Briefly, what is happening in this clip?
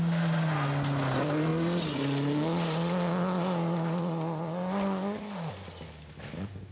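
Rally car engine held at high revs through a gravel corner, its note rising and falling with the throttle.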